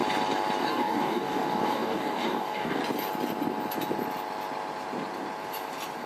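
Engine of a small track-maintenance rail vehicle (motor draisine) running at a steady pitch as it creeps along the track, its sound easing slightly near the end.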